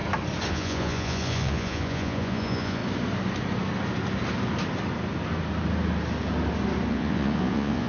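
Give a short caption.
Steady street traffic noise.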